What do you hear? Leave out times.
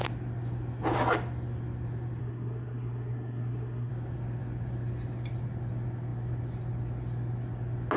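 Scattered clicks, taps and scrapes of hands handling plastic and metal parts: the red plastic cap of a gas canister and a small folding camping stove.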